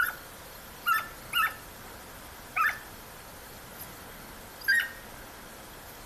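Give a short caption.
Segugio italiano hound puppies giving tongue while trailing scent.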